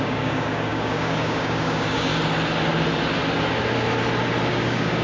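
Class 55 Deltic diesel-electric locomotive, with twin Napier Deltic two-stroke engines, idling at a standstill with a steady drone. Its note shifts slightly about three and a half seconds in.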